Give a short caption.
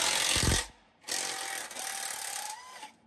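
Pneumatic hand tool running in two short bursts that start and stop abruptly: first a loud hissing rush.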